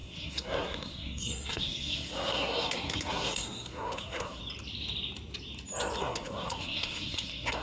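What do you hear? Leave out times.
A baby monkey eating noodles with a metal spoon from a ceramic bowl: scattered small clinks and scrapes of the spoon.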